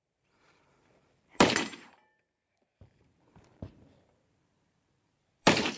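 Two rifle shots about four seconds apart, each sharp report trailing off over about half a second, with a couple of fainter sharp knocks between them.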